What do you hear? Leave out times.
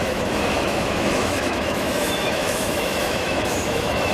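Intermodal freight train cars rolling past: a steady rumble of steel wheels on rail, with a high, steady ringing squeal from the wheels.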